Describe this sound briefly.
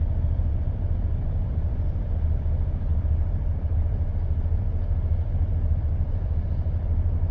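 Steady low engine and road rumble heard from inside a vehicle's cab as it creeps forward in slow traffic.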